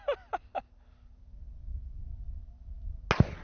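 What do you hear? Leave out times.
.45-70 rifle bullets fired from about 200 m passing overhead.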